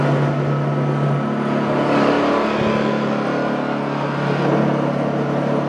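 Honda EU2000i inverter generator's small single-cylinder four-stroke engine running steadily with its carburetor freshly cleaned of gummed fuel, left to run so the fresh fuel clears it out. Its note shifts slightly about a second in.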